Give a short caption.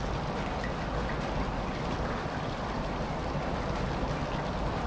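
Light rain falling: a steady, even pitter-patter with single drops standing out here and there.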